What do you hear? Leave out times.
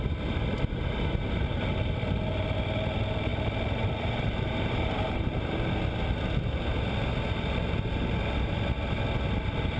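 Yamaha XT1200Z Super Ténéré's 1200 cc parallel-twin engine running under way, heard from the bike itself, its pitch wavering up and down through the bends, over a steady rush of wind and road noise.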